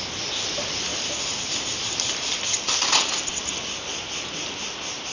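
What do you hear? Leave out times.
Bats chittering in their roost: several bursts of rapid, very high squeaks over a steady hiss, as the colony wakes up.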